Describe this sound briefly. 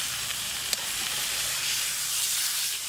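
Sirloin steak and onions sizzling in a cast iron skillet.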